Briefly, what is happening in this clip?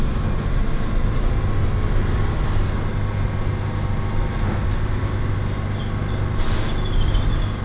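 Cabin of a Scania electric bus under way: a steady low hum and road rumble, with a thin high whine from the electric drive that slowly falls in pitch.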